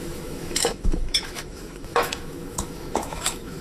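A handful of faint, short clicks and clinks of tableware being handled: a metal spoon and a glass Coca-Cola bottle.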